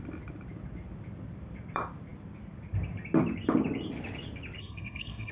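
A few sharp knocks of a plastic bowl and metal spoon against a plastic bucket while material is tipped in: one about two seconds in, then two close together about a second later. Faint bird chirping runs behind from the middle on.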